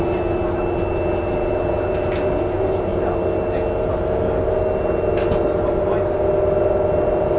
ICE route Frankfurt to Limburg - train drone
ICE train from Frankfurt airport to Limburg, precise location is unknown, +/- 5 km about... drone in train
(Sony PCM D50)